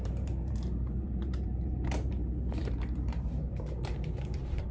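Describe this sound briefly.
Plastic bags and clutter crinkling and rustling as they are brushed past, with many small scattered clicks and crackles over a low steady hum.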